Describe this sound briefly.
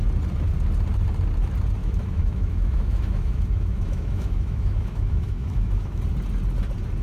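Airbus A330-300 heard from the cabin during its landing rollout: a loud, steady rumble of engines and wheels on the runway as the airliner slows.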